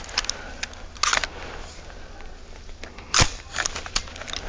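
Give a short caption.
Airsoft guns during play.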